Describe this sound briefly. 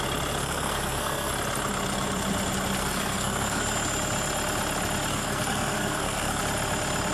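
Farm tractor's diesel engine running steadily as the tractor works through a muddy, flooded rice paddy on iron cage wheels.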